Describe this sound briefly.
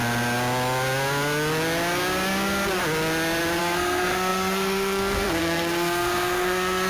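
Sport motorcycle engine at racing revs, heard from an onboard camera, with a steady rush of wind and road noise.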